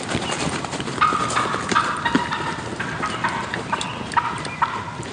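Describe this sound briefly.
Footsteps crunching through dry leaf litter, growing fainter as the walker moves away.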